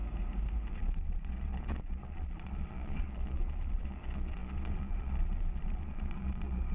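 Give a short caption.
Steady rush of wind buffeting a handlebar-mounted camera's microphone on a fast mountain-bike road descent, mixed with the hum of hard-inflated all-terrain tyres on asphalt. A couple of brief knocks come through the noise.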